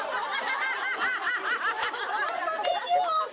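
Several people laughing and talking over one another, with one high-pitched laugh going in quick repeated pulses through the middle.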